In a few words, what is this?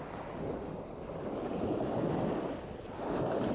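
waves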